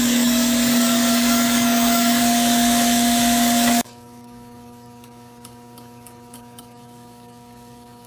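A flex-shaft rotary tool in a small router base runs at speed with a loud steady whine, routing a pocket in the fretboard for a pearl inlay. About four seconds in it cuts off abruptly, leaving a much quieter steady hum.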